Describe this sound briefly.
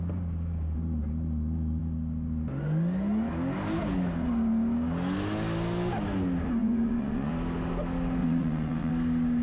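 BMW E36 drift car heard from inside the cabin.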